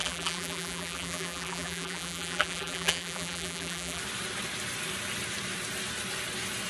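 Pork and shrimp sizzling steadily as they are stir-fried in a pan, with a few sharp clicks of the chopsticks and wooden spatula against the pan.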